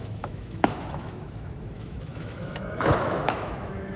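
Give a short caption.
Pitched baseballs popping into catchers' leather mitts: about five sharp smacks, the loudest trailing off with an echo.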